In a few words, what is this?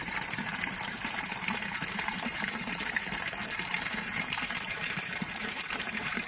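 running water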